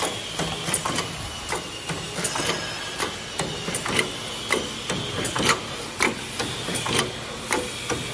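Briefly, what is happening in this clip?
Paper cup embossing machine running: its press and feed mechanism make a rapid, uneven clatter of metal clicks and knocks over a steady low machine hum and a thin high whine.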